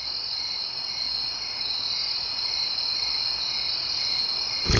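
Crickets chirping in a steady, continuous high trill. A short burst of noise comes near the end.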